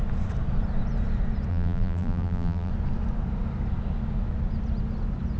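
Wind buffeting the microphone: a steady low rumble that keeps rising and falling in strength.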